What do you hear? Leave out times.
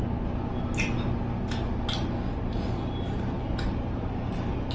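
Eating sounds.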